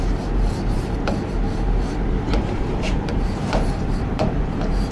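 Stylus tapping and sliding across the screen of an interactive display as words are handwritten, with a few scattered light clicks.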